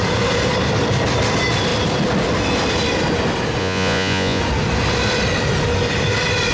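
Double-stack intermodal freight train's well cars rolling past close by: a loud, steady rumble of steel wheels on rail, with thin steady high-pitched tones running over it.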